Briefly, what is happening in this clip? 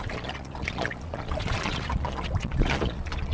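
Water rushing and splashing irregularly against the hull of a small wooden sailboat under way, with wind rumbling on the microphone.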